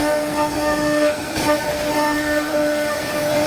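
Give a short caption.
CNC router spindle whining at high speed while its bit carves wood: a steady whine in several stacked tones that drops out briefly now and then, over a hiss of cutting.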